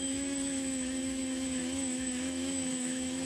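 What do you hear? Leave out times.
Quadcopter's electric motors and propellers whining steadily, heard close from the on-board camera, the pitch wavering slightly as it manoeuvres.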